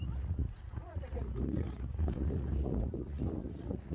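A dromedary camel grumbling: a low, rough, pulsing rumble for about two seconds in the middle.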